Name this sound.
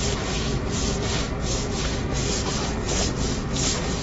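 wiping wood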